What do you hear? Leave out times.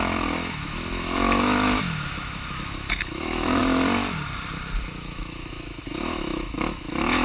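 Dirt bike engine revving up and easing off again and again under the rider's throttle, with scattered clattering knocks from the bike jolting over the rough trail.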